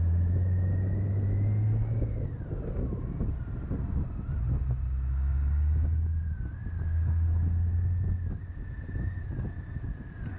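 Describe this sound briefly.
Motorcycle on the move: a low engine drone with wind rushing past, the engine note rising and dropping several times as it changes speed.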